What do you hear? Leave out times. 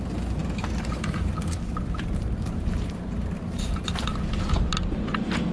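Low wind rumble on the camera microphone.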